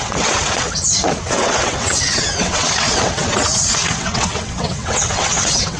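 Dry twigs and leaf litter rustling and crackling in irregular bursts as they are pushed through, with a few short high squeaks about a second in and again near the end.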